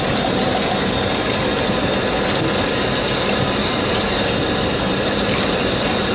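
Steady rush of running water at a fish-cleaning counter, with a few faint clicks as the knife works through the fish on the cutting board.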